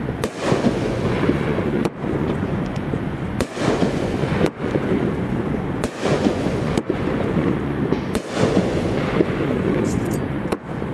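Alien Fireworks 'Walking Dead' 200-gram fireworks cake firing its brocade-crown and white-strobe shots: about eight sharp reports, one every second or so, with a hiss between them.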